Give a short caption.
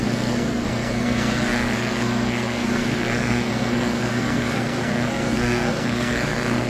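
Electric pet clippers running with a steady hum.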